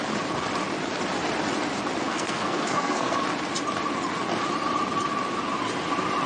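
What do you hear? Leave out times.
Fast-flowing floodwater and heavy rain making a loud, steady roar. A steady high tone runs through the first part.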